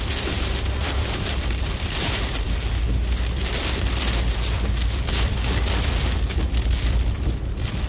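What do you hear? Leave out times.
Heavy rain hitting a moving car's windshield and roof, heard from inside the car as a steady hiss over a low road rumble.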